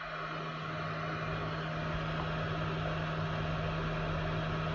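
Hot air rework gun's fan blowing a steady airy hiss over a low electrical hum, swelling over the first second or so and then holding steady. The gun keeps blowing with its handle in the stand, cooling down rather than shutting off.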